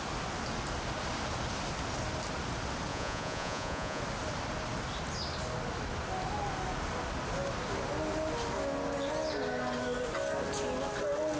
Zhongzheng Rd., 淡水區., New Taipei City - Windy
Windy, Birds singing, Traffic Sound
Sony PCM D50